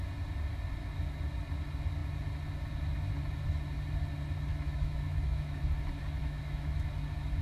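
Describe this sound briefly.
Cabin noise of a Boeing 737-800 taxiing: a steady low rumble from its CFM56 engines at idle and the aircraft rolling on the taxiway, with a steady hum underneath.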